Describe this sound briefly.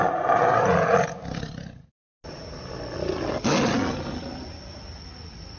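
Animal calls in several edited clips.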